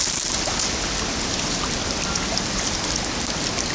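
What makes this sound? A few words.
footsteps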